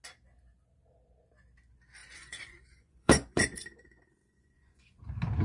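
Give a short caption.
Hard objects clinking together close to the microphone, glass-like.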